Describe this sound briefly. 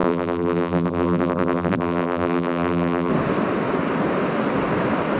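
Flowing river water, a steady even rush with no change.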